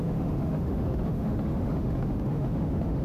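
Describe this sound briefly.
Jet airliner at take-off thrust heard from inside the passenger cabin: a loud, steady low rumble as the plane finishes its runway roll, lifts off and climbs.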